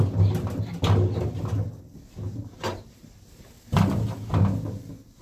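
Chunks of firewood knocking and scraping against a sheet-metal barrel stove as they are pushed into its firebox: about half a dozen dull knocks and thuds, dying away near the end.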